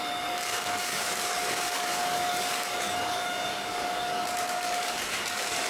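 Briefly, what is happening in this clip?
Alfawise AR182BLDC cordless stick vacuum running over carpet with a steady high motor whine and rushing suction.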